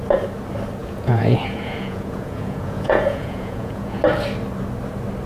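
Chef's knife cutting button mushrooms on a plastic cutting board: three sharp knocks of the blade striking the board, spaced a few seconds apart.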